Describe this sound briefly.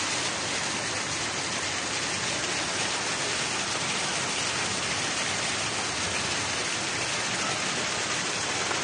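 Heavy rain falling on a paved street, a dense, steady hiss.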